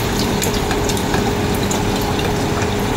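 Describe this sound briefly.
Reef aquarium's water circulation: steady trickling and dripping water, with a faint steady hum.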